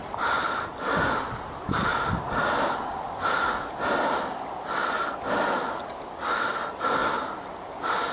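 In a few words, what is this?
fishing reel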